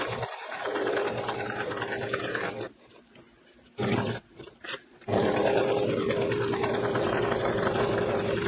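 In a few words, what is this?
sewing machine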